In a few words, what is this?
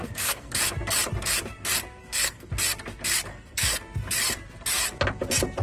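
socket ratchet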